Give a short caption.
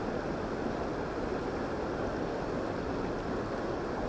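Shallow stream running over stones: a steady rush of flowing water.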